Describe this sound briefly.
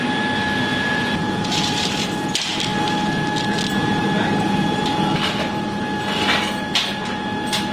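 Steady whine of aircraft machinery running inside a C-5 Galaxy's cargo hold, several held tones over a rumble.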